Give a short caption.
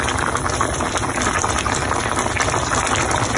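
Thick spicy tteokbokki sauce bubbling at a steady simmer in the pot, a constant patter of many small pops.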